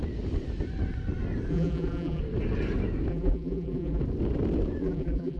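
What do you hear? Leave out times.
Wind rushing over the microphone of a camera riding on the Slinky Dog Dash roller coaster train as it runs through the course at speed, a steady low buffeting rush.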